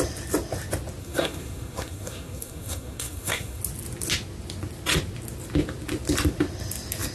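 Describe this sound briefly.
Foamy bubbly slime, made of glue, foam and liquid foam soap, being pressed and smoothed by hand into a plastic tub: faint, irregular crackles and small pops.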